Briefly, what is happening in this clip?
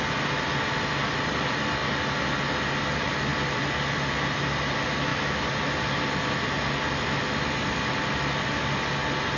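A compressor running continuously: a steady hum and a few constant higher tones over an even hiss, with no change in level or pitch.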